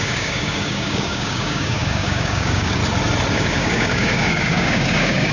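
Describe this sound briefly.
A motor vehicle running past.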